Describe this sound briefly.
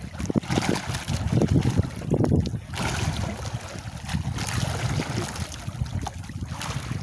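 Wind gusting on the microphone over the wash of open-sea waves against a small outrigger boat.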